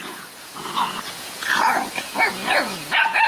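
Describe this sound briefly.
Young dogs barking: short, sharp yaps that come in quick runs of three or more, with a few drawn-out whining tones between.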